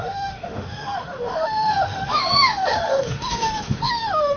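Australian Labradoodle puppy whining and yipping in a rapid run of short high cries, several a second, many of them falling in pitch.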